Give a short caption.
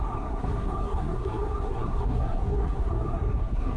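Jet engines of an Airbus A321neo, CFM LEAP-1A turbofans, running at taxi power: a steady whine over a low rumble.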